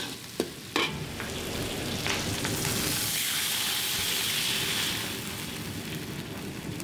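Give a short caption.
A metal spatula scrapes and knocks on a large metal wok while chopped vegetables sizzle in hot oil.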